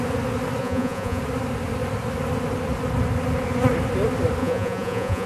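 Steady buzzing hum of a large honey bee swarm in flight, thousands of bees circling and pouring into a swarm trap's entrance as the swarm moves into its new home.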